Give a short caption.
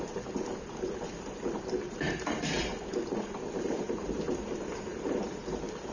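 A slotted metal spoon clinks and scrapes against a pan of green beans being stirred on the stove, in three short clatters.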